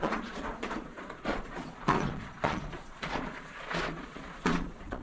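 Footsteps crunching on a gravelly rock floor between old mine rails, at a steady walking pace.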